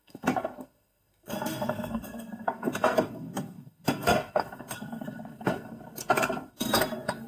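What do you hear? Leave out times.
Crockery clinking and clattering as plates are taken out of a kitchen cupboard.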